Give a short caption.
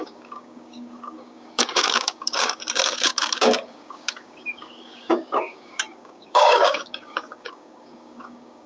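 Food prep at a truck-tailgate camp kitchen.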